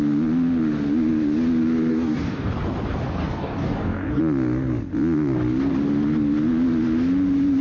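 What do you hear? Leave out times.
Dirt bike engine under throttle.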